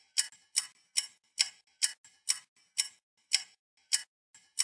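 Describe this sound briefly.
Clock ticking, sharp separate ticks that gradually slow down.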